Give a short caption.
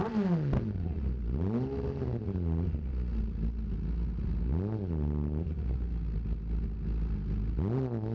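Sport motorcycle with an Austin Racing aftermarket exhaust being revved in repeated throttle blips, the engine note rising and falling again and again.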